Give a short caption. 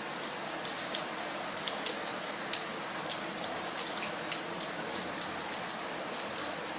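Small hailstones falling during a hailstorm: a steady dense hiss with many sharp ticks of stones striking.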